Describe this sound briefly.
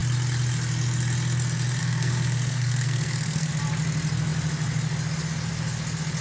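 Homemade trike's engine idling steadily.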